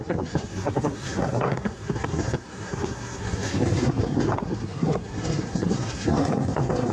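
Road and engine rumble of a moving vehicle, heard from an open window, with gusty wind noise on the microphone.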